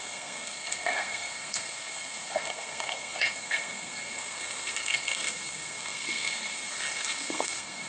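Kitchen knife cutting a red bell pepper on a wooden cutting board: scattered crisp slices and knocks of the blade against the board, the loudest a sharp knock a little under three and a half seconds in.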